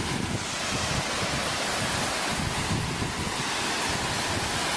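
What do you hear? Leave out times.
Steady rush of the Kayoufeng Waterfall's falling water.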